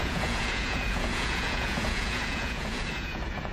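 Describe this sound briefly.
ČD railjet passenger train running through at speed: a steady rush of wheels on rail, with clicking over rail joints as it comes in and a thin high whine over the rail noise.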